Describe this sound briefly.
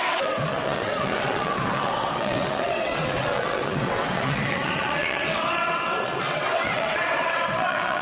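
A basketball bouncing on a hardwood gym floor during a children's game, with overlapping shouts from players and spectators echoing in the large hall.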